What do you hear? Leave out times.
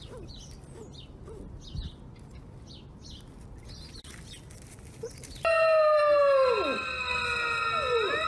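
A puppy howling: about five drawn-out howls, each sliding down in pitch, over a steady held tone in the background.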